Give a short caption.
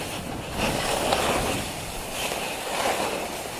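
Skis running through chopped-up powder snow, a continuous rushing hiss that swells and eases through the turns, mixed with wind on the microphone.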